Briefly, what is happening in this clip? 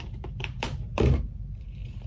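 Makeup items and cases being handled on a counter: a run of small clicks and knocks with rustling.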